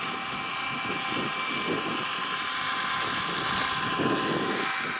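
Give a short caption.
Electric RC scale Hughes 500 model helicopter hovering and flying low: a steady high whine from the electric motor and gearing over the rush of the rotor blades.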